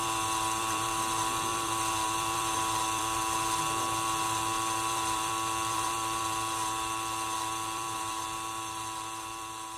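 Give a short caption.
Small electric motor running a Tucher & Walther T 556 tin-toy scythe-peening model, a steady high whine with its gear train turning.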